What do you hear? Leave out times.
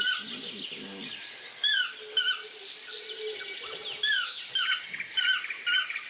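Yellow-throated toucan giving short yelping calls.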